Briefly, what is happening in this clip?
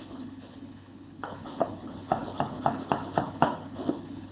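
Wooden parts of a 3D wooden puzzle box clicking as its drawer is pushed shut and the mechanism is locked again.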